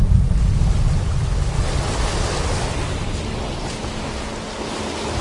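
Fast-running creek water rushing over rocks, a steady hiss that fills in about one and a half seconds in while a deep low rumble fades away.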